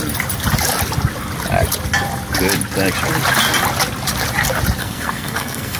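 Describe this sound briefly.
Water sloshing and lapping around a tarpon held in the water at the foot of concrete seawall steps while it is revived for release, with a few short splashes.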